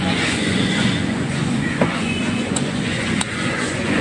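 Small metal clicks as steel valve keepers are set into the spring retainers of a Honda Civic cylinder head with a thin metal tool: three short ticks about halfway through and near the end. Under them runs a steady mechanical hum.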